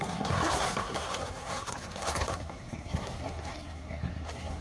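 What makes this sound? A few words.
nesting hay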